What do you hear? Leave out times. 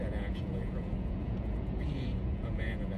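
Steady low rumble of a car's road and engine noise heard inside the cabin, with a man's voice talking over it, fainter than the rumble.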